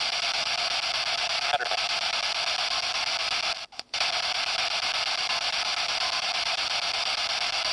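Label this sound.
static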